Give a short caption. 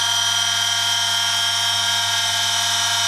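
Electric motor of a homemade oil friction tester running steadily, its spinning steel shaft rubbing metal on metal against a test sample pressed on by a 1 kg weighted lever, under Castrol Edge 5W-40 engine oil. A steady low hum with a steady high-pitched whine over it, unchanging throughout.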